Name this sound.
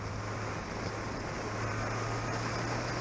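race car engine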